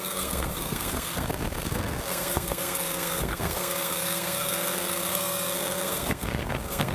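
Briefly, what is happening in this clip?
Electric motors and propellers of a quadcopter humming steadily, heard from a camera mounted on the craft.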